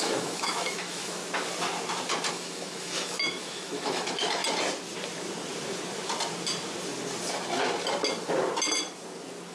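Cutlery clinking and scraping against plates during a meal, with scattered sharp clinks, some of them ringing, and a busier cluster of clinks near the end. A steady low hum runs underneath.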